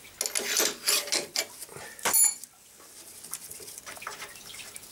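Steel hand tools and loose metal parts clinking and clanking, with one short bright metallic ring about two seconds in, then softer handling noises.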